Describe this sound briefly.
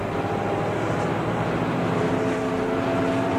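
1994 TMC RTS transit bus with a Detroit Diesel Series 50 four-cylinder diesel and Allison V731 automatic transmission, running along the road as heard from on board: a steady engine drone with whining tones that drift slowly up and down in pitch.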